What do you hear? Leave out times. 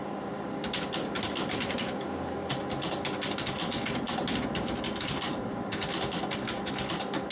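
Typing on a computer keyboard: quick runs of key clicks broken by brief pauses, over a steady low hum.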